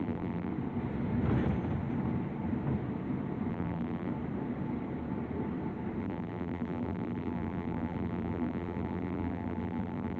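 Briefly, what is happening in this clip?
Steady ride noise inside a moving New Flyer transit bus: a drone of the drivetrain and tyres on the road.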